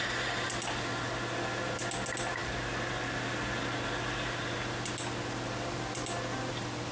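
Computer mouse button clicking: four quick pairs of sharp clicks spread a second or more apart, over a faint steady low hum.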